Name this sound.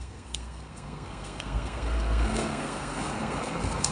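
masking tape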